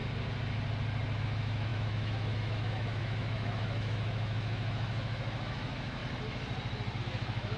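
A motor running steadily with a low hum and a fast, even pulse, growing a little louder near the end.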